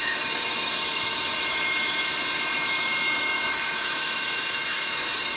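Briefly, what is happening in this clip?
CNC milling machine spindle running a small end mill that cuts a bearing tang slot into a Lotus 907 aluminium main bearing girdle. It makes a steady high-pitched whine of several tones over the hiss of cutting.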